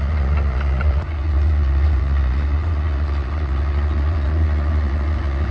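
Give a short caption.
Komatsu D31A bulldozer's diesel engine running steadily with a deep hum.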